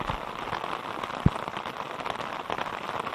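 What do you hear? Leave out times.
Steady rain falling, with a few sharp, brief thumps at irregular moments.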